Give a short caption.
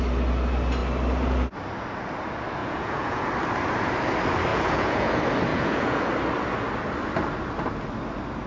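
Running noise of a moving road vehicle.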